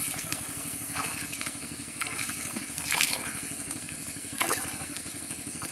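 Shallow water splashing and sloshing about four times as a person wades and reaches into it, over a small engine running steadily in the background.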